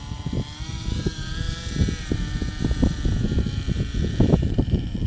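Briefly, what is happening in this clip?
Radio-controlled helicopter's motor and rotor whine, shifting in pitch as it flies low, under heavy wind buffeting on the microphone.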